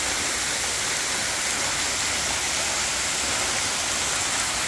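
Waterfall pouring off a rock bluff and splashing onto the rocks below: a steady rushing of water.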